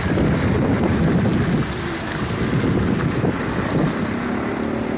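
Drinking water gushing from a pipe down a wall and splashing onto the pavement, a steady rushing noise, a little louder in the first two seconds.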